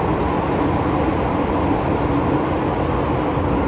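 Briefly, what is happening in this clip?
MTR M-Train metro car (Phase 2A stock) running between stations, heard from inside the car: a steady running rumble of wheels on track with a constant low hum.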